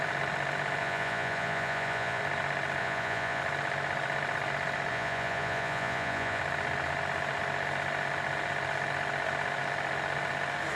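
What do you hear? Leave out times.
A motor running steadily, with an even hum under a higher whine.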